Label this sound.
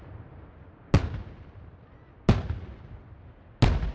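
fireworks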